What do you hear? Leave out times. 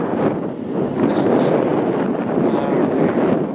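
Gusty wind buffeting the microphone, a loud rumbling rush that swells and dips throughout.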